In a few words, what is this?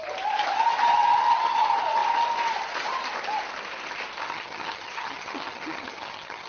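audience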